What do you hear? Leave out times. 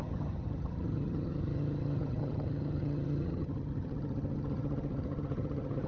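Motorcycle engine running while riding.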